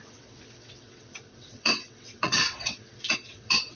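A spoon stirring sliced pork in a ceramic bowl, mixing in the cornstarch marinade, with four or five short clinks against the bowl from about two seconds in.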